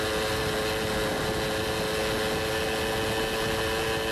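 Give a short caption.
Small motor vehicle's engine running at a steady high speed, with wind rushing over the microphone.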